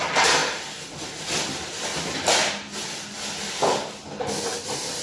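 Toilet paper pulled off a wall-mounted roll, torn and folded in the hands: several short bursts of paper rustling.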